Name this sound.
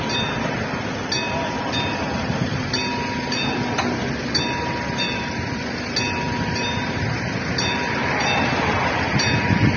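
crossing bell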